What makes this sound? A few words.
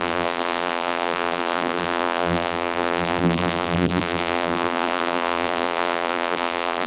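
ocean waves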